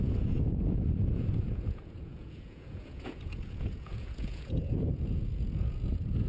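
Mountain bike descending a dirt trail: wind buffeting the camera's microphone over the rumble of tyres on packed dirt. The noise drops for about a second around one and a half seconds in, then picks up again with a few clicks and rattles.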